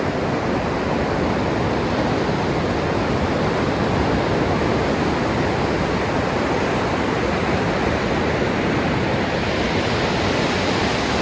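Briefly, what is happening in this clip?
Ocean surf breaking and washing up the sand close to the microphone, a steady rush of foam and water.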